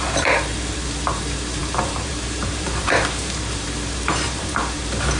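Kitchen knife chopping celeriac into cubes on a wooden cutting board: a handful of separate knocks of the blade on the board, the loudest about half a second and two and a half seconds in. Underneath runs the steady sizzle of onions frying in a pan.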